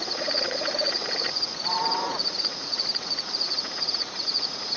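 Insects calling in a steady chorus of evenly repeating high pulses, with one short bird call about two seconds in.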